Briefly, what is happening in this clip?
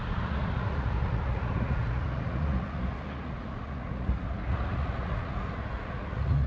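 Street traffic: cars and other motor vehicles running and passing in a steady low rumble.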